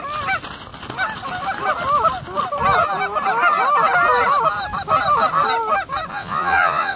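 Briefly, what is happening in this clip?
A flock of Canada geese honking, many calls overlapping continuously.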